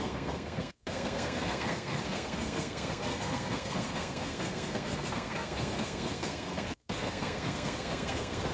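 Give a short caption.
Freight train of covered hopper cars rolling past, its wheels clattering over the rail joints and diamond-crossing frogs in a steady, heavy rumble.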